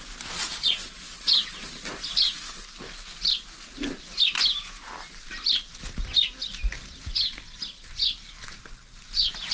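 Small birds chirping: short, high notes that slide downward, repeated about once a second.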